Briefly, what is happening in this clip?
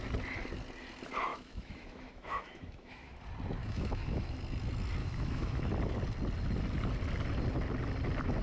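Wind buffeting the camera microphone together with the rattle and rumble of a mountain bike rolling fast over a dirt trail.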